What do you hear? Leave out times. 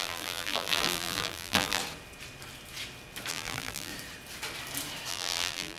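Danish paper cord being pulled through the woven seat: a dry rasping rustle that swells and fades in repeated long pulls.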